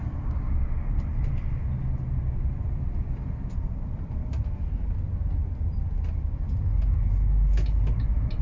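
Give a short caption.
Steady low rumble of a road vehicle's engine and tyres, heard from inside the cab as it drives along.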